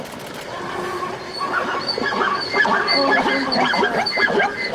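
Plains zebras calling: many short barking calls that overlap, starting about one and a half seconds in and growing busier.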